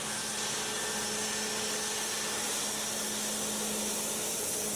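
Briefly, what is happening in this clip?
Boeing 737 MAX 8's CFM LEAP-1B turbofans running at taxi power as the airliner rolls past: a loud, steady jet noise with a high whine.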